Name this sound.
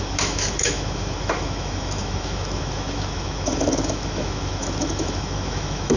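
scissors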